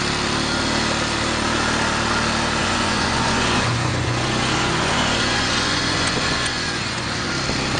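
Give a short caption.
Polaris Sportsman 500 ATV's single-cylinder four-stroke engine running under way while riding, its pitch rising and falling with the throttle.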